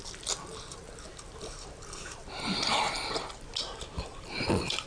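Close-miked eating noises as a man chews a mouthful of spicy noodles: faint wet chewing at first, then a breathy stretch of heavy breathing about halfway, and two sharp mouth clicks near the end.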